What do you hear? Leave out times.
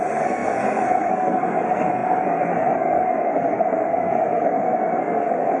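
Tokyo Metro 02 series subway train running at speed through a tunnel, heard from inside the car.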